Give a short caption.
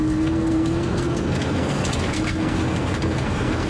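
BMW E36 rally car's engine heard from inside the cabin at full stage pace, revving up and dropping in pitch at each gear change.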